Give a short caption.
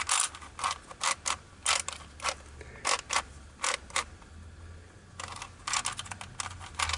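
Aluminium Rubik's Cube, metal-capped pieces on a plastic core, being solved by hand.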